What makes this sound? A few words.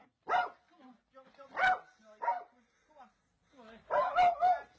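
dog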